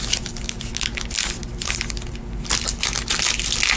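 Foil trading-card pack wrapper crinkling and tearing in the hands as it is opened: an irregular run of sharp crackles, busiest in the second half.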